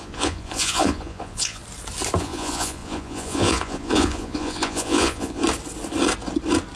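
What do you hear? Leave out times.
Close-miked chewing of shaved ice.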